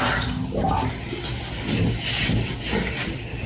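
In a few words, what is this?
water tap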